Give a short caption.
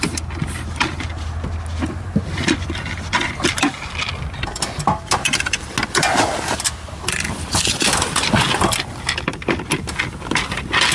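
Screwdriver working the terminal screws of a heat pump's outdoor disconnect box while wires are handled: irregular metallic clicks and clinks, with a few longer scraping stretches as the screws are turned.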